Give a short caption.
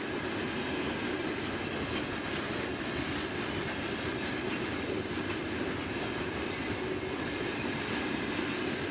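Loaded open freight wagons rolling steadily past, their wheels running on the rails with a continuous rumble and a faint steady ringing tone above it.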